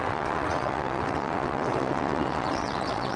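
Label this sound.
outdoor ambience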